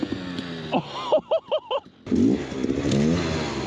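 Dirt bike engine running, its revs falling. About a second in, a few short high-pitched vocal sounds. Then the engine revs up and down again.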